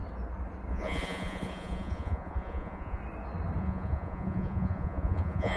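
A man breathing heavily, out of breath from exertion: two loud, hissing breaths, about half a second in and near the end, over a low rumble.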